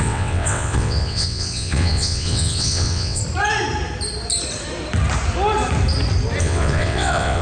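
Basketball bouncing on a hardwood gym floor in repeated knocks, with short sneaker squeaks and players calling out, all echoing in a large gymnasium.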